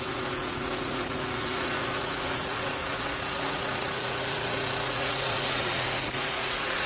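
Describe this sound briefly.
Electric T-Rex 600 ESP RC helicopter spooling up.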